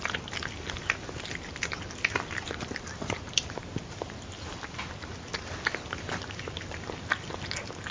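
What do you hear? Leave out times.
House cats chewing wet raw rabbit nuggets topped with broth, close up.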